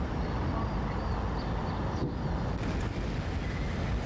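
Steady low rumble of city street and vehicle noise, with a brief dropout about two seconds in.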